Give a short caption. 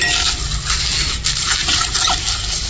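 Blue slime loaded with small white foam beads being squeezed and kneaded by hand: a steady crackling with frequent sharp little pops and clicks as the beads are pressed.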